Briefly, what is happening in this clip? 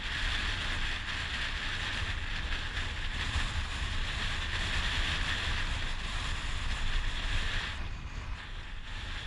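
Wind buffeting the microphone of a bicycle speeding downhill, with a steady rush of air and tyre noise.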